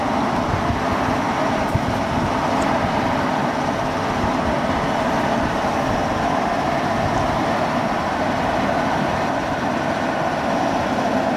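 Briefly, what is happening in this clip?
DB class 114 electric locomotive standing at the head of a double-deck regional train, its cooling blowers running with a loud, steady rush.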